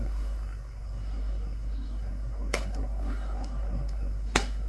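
Steady electrical hum from a faulty microphone, with two sharp clicks about two seconds apart as a blade works at a plastic packing strap on a cardboard box.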